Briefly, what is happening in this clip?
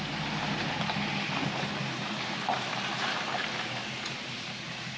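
Pickup truck towing an enclosed trailer, its engine running steadily with tyre noise on wet pavement.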